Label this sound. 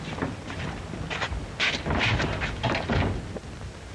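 knocks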